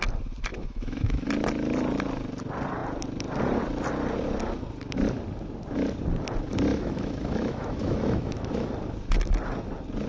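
Off-road motorcycle engine revving up and down as the throttle is worked along a rough trail, with frequent sharp knocks and clatter from the bike jolting over the ground.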